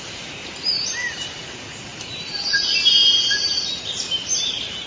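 Outdoor ambience: a steady background hiss with scattered small bird chirps and short whistles, busiest about halfway through.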